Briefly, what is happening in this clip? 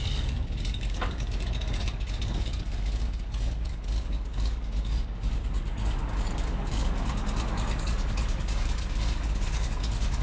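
GMC 6500 dump truck running as its tipped box is lowered after dumping a load of sawdust.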